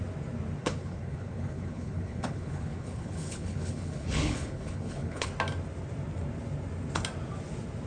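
Steady low hum of a working kitchen, with a few scattered light clicks and knocks of kitchen utensils and dishes, and a brief rustle about four seconds in.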